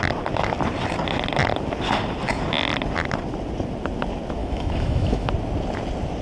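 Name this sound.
footsteps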